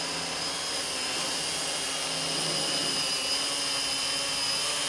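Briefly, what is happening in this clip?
Small electric multirotor drone hovering and manoeuvring, its motors and propellers making a steady high whine that wavers slightly in pitch as the throttle changes.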